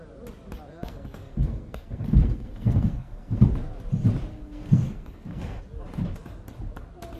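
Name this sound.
thuds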